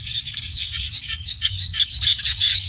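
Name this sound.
frogs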